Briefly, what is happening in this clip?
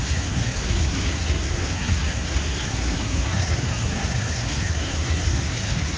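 Floating pond fountain spraying water that falls back onto the pond surface in a steady, rain-like patter, with a low rumble underneath.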